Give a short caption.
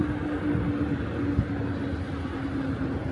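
Riding noise on an e-bike: wind rushing over the microphone and road rumble, with a steady low hum from the bike's electric motor.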